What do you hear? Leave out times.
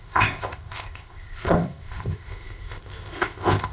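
Clicks, knocks and scrapes of a socket wrench working the rear shock absorber's mounting bolts loose.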